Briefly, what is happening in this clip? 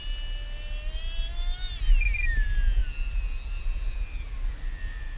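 Electric motor and propeller of a ParkZone Stryker RC flying wing, running on a 4-cell LiPo, whining high overhead. Its pitch climbs.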